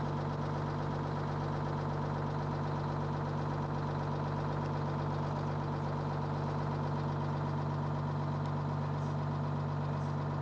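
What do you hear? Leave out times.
An old Diamond T truck's engine idling steadily, heard from inside the cab.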